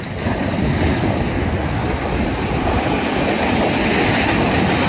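Ocean surf breaking and washing up the beach close by, with wind rumbling on the microphone. The wash swells and gets louder toward the end.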